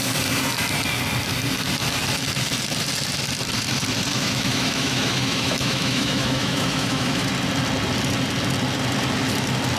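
N scale model train rolling past on the track: a steady crackling rattle of small metal wheels on the rails with faint fine clicks, over a low hum.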